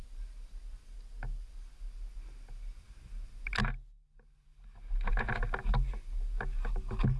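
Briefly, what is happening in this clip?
Rumbling wind and handling noise on a wearable camera's microphone as a paintball player moves through dry grass and brush, with scattered knocks and two sharp cracks.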